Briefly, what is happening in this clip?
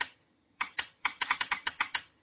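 A quick series of sharp clicks from a Britânia mini stereo as its FM tuner steps down the band.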